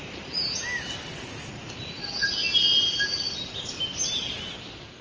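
Tropical forest ambience: several birds whistling and trilling over a steady hiss, fading out at the end.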